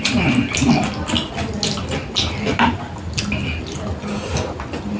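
Wet eating sounds of a person eating fish curry and rice by hand: fingers squelching through the curry and picking fish from the bone, with irregular sharp smacks and clicks.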